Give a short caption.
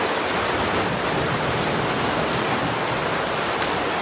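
Gentle rain falling steadily, without thunder: an even hiss with scattered sharp drop ticks.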